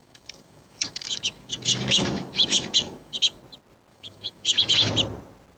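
Birds chirping in two quick bursts of short, high notes: a run of chirps starting about a second in and lasting a couple of seconds, then a shorter run near the end.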